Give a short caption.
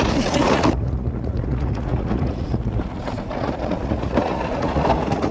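Wind rushing over the microphone with the rumble of iceboat runners skating over ice.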